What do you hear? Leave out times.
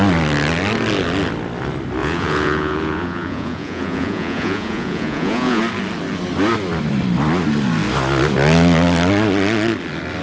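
Motocross bike engines revving hard as several dirt bikes race through the corners, the pitch rising and falling over and over with throttle and gear changes.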